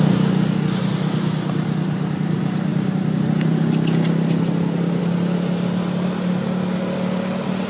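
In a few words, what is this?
hum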